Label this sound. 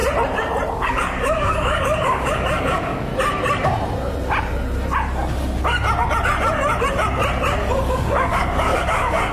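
dog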